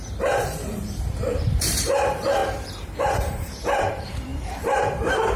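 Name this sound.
dog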